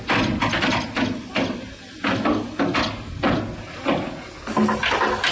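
Metal tools knocking and scraping on the rusty steel deck of a boat, in irregular strikes a few times a second. A steady machine hum joins about four and a half seconds in.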